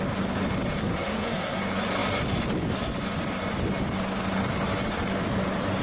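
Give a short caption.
AgustaWestland AW139 helicopter running steadily on the ground, its twin turboshaft engines and rotor turning at a constant speed. A steady rotor thrum sits under a thin, high turbine whine.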